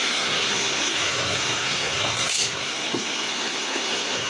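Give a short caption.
Steady sizzle of eggplant, potato and fresh spinach frying in a pan. A few sharp metal clinks of utensils against the pan stand out.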